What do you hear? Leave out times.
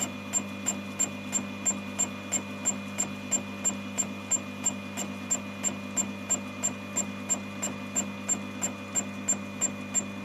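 Home-made fly-cutter on a milling machine taking a facing cut across a metal plate.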